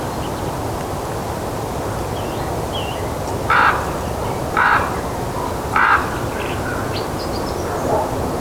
Dičiūnai, Lithuania, at sand quarry
Abandoned sand quarry. Soundscape.